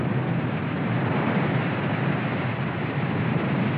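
Volcanic lava fountain erupting: a steady, deep rushing noise without any tone, unbroken throughout.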